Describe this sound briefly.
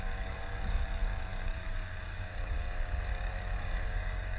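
A stand-up scooter's motor running while riding, its pitch rising and falling several times as the scooter speeds up and slows. Heavy wind rumble on the microphone throughout.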